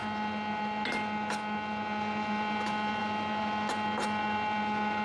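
Metal utensil clinking and scraping against a stainless steel saucepan several times while boiled noodles are stirred and tossed with oil, over a steady hum.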